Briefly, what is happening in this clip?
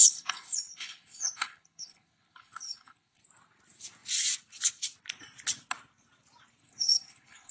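High-pitched animal squeaks and chirps: short calls in irregular clusters, some sliding in pitch, with a few sharp clicks between them.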